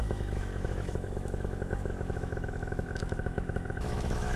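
Moster 185 single-cylinder two-stroke paramotor engine and propeller running steadily during a takeoff run. The sound shifts abruptly about four seconds in.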